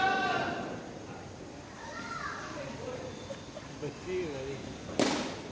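Players' voices calling out across a netted cricket ground, then a single sharp crack about five seconds in, the loudest sound, like a cricket bat striking the ball.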